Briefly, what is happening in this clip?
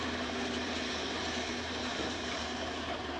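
Diesel engines of a Hitachi hydraulic excavator and a dump truck running steadily close by as the excavator loads soil.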